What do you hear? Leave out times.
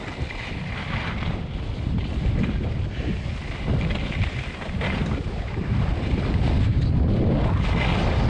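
Wind buffeting the microphone of a camera carried by a skier on the move, a constant low rumble.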